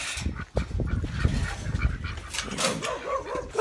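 A dog barking a few short times in the second half, alert barks at someone passing, with wind rumbling on the microphone.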